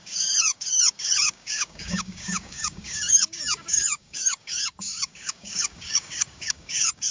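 Young hand-reared long-tailed shrike calling: a rapid series of shrill, harsh calls, each sliding down in pitch, about three a second.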